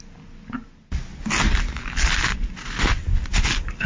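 Footsteps crunching in snow: a string of uneven steps starting about a second in, after a moment of faint room tone.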